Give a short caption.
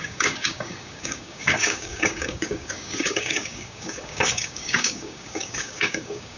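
Paper and cardboard packaging being handled: an instruction leaflet unfolded and crinkled.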